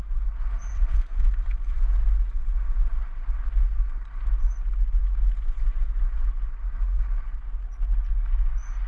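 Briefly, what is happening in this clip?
Wind buffeting a helmet-mounted action camera's microphone in a loud, constant low rumble, over the rattle and crunch of mountain bike tyres rolling fast down a gravel trail. Short high squeaks come and go throughout.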